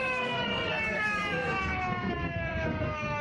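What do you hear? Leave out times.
A 1960 ambulance siren wailing.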